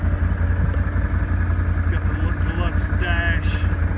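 Rotax 650cc V-twin engine of a 2016 Can-Am Outlander 650 ATV idling steadily and smoothly.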